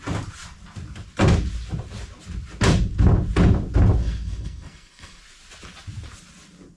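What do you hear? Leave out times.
A handful of hollow thuds and knocks as the fibreglass deck is handled and settled on the boat's hull.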